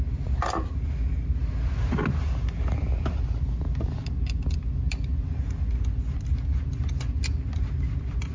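Hand tools clinking as a hose clamp is worked onto a fuel line: one sharp metallic clank about half a second in, then scattered light clicks, over a steady low hum.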